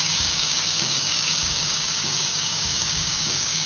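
Two ribeye steaks sizzling steadily in hot olive oil in a frying pan, an even hiss of searing as the crust forms.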